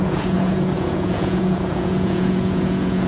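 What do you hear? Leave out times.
Motorboat engine running steadily under way, a constant low drone with some wind on the microphone.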